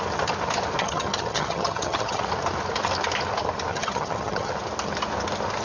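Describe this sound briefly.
Fire crackling: a steady soft rustle with frequent small pops, and a few louder snaps spread through.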